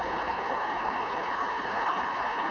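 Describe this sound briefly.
A Bombardier Dash 8 Q400's Pratt & Whitney PW150A turboprops heard from a distance as the airliner rolls out after landing. It is a steady rushing noise with faint, high, even whining tones on top.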